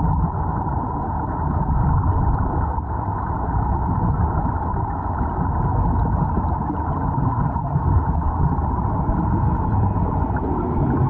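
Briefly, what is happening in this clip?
Muffled underwater rumble and hiss picked up by a submerged camera.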